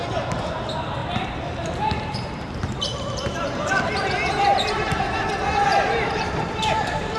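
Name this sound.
football players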